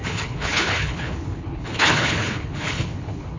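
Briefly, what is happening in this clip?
Hands rummaging through a bin of loose plastic LEGO pieces: the parts clatter and rattle against each other and the plastic bag liner rustles.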